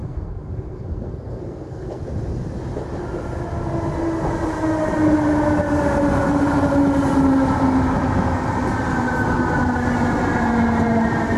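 Irish Rail 8100 class DART electric multiple unit arriving and running close past, its traction motors whining in several tones that fall slowly in pitch as it slows into the station. Underneath is the rumble of wheels on rail. The sound grows louder as the train nears and stays loud while the carriages go by.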